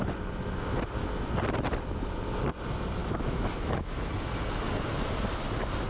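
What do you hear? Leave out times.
Wind buffeting the microphone on a moving motorcycle, with the motorcycle running underneath.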